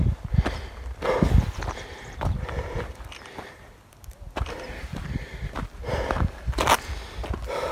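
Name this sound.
footsteps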